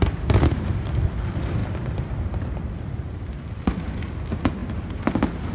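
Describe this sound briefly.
Aerial fireworks display: many sharp bangs of shells bursting, some in quick clusters, over a continuous rolling rumble.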